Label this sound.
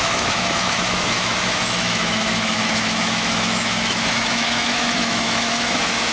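forage harvester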